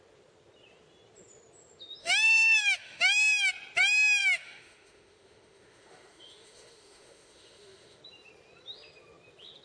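Indian peafowl (peacock) calling: three loud, wailing calls in quick succession, each rising and then falling in pitch. Faint birds chirp in the background.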